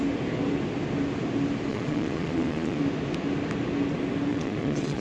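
Steady mechanical hum and rushing noise with a low tone that pulses on and off, from running machinery or ventilation.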